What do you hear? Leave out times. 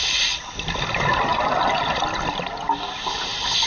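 A scuba diver's regulator heard underwater through the camera's waterproof housing.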